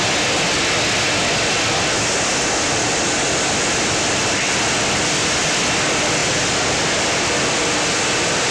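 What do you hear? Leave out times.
VZH-165 welded tube mill running.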